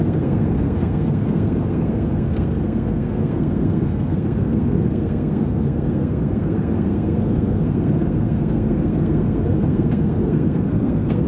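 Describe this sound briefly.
Airbus airliner's jet engines running steadily at low power, heard from inside the passenger cabin while taxiing: an even low rumble with no rise in power.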